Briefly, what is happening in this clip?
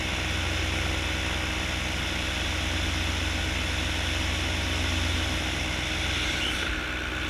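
Powered paraglider in flight: steady wind rush on the microphone, with an unchanging drone from the paramotor's engine and propeller beneath it.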